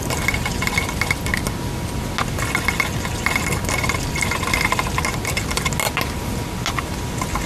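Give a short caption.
A spoon stirring sugar into water in a saucepan until it dissolves: faint, quiet swishing and scraping, with a few sharp clicks.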